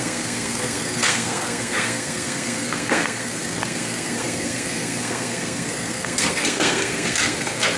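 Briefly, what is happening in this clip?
Chicken pieces sizzling steadily in oil in a steel frying pan.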